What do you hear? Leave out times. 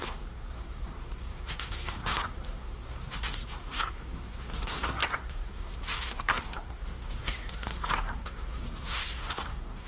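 Pages of a thick book being turned one after another, each turn a short papery rustle.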